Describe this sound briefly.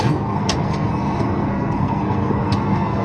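Steady cabin noise of an airliner parked at the gate before engine start: ventilation air rushing with a steady low hum, and a few faint clicks.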